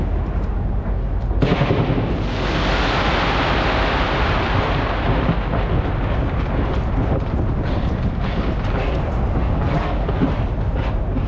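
Large aerial fireworks display bursting close overhead: a continuous rumble of many explosions that swells louder about two seconds in, with sharp bangs going off through the rest.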